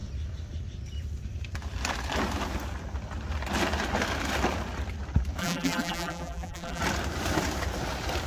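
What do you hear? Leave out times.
Plastic sheeting rustling and crackling in irregular bursts as it is pulled off and bunched up by hand.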